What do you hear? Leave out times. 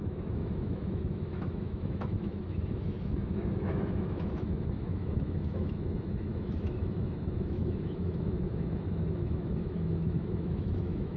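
Ship-to-shore tandem container crane running under hoist: a steady low mechanical drone.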